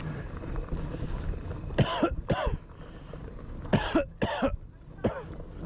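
A person coughing hard in two fits: two coughs about one and a half seconds in, then three more a second or two later.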